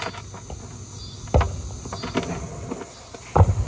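Steady chirring of insects such as crickets, broken by two heavy thumps, one about a second in and a louder one near the end.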